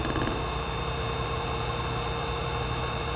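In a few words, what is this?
lathe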